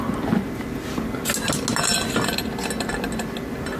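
Small metal parts clinking: the cam and its two tiny screws taken off a mortise lock cylinder being handled and set down on a mat. A quick cluster of light clicks comes about one and a half seconds in.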